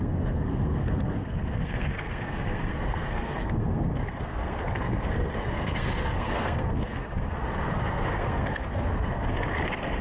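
Mountain bike riding a rough dirt trail: wind buffeting the handlebar camera's microphone over the rumble of the tyres on dirt, with occasional knocks from the bike.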